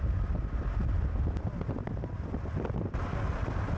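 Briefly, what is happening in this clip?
A heavy downpour of rain and hail, dense with sharp ticks of stones and drops striking, with wind buffeting the microphone.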